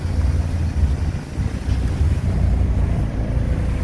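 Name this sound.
trunk latch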